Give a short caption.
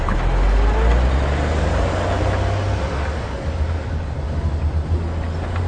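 Truck driving sounds for toy trucks passing by.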